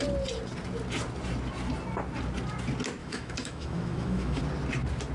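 Hard plastic clicks and knocks as a plastic trim bracket at the BMW engine bay's windscreen cowl is worked loose and unclipped by hand. A dove coos briefly at the start.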